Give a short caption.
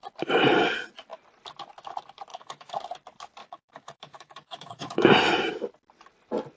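Typing on a computer keyboard: a run of quick key clicks as a username and password are entered.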